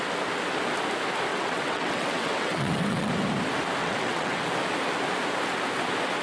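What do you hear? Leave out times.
Heavy rain falling steadily on a wooden deck and gravel, a dense even hiss.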